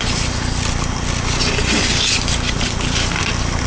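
Paper rustling and soft crackles as the pages of a small printed booklet are flicked through and handled.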